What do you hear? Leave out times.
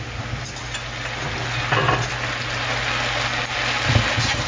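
Chow mein noodles and vegetables sizzling in a hot wok while being stirred and tossed with chopsticks.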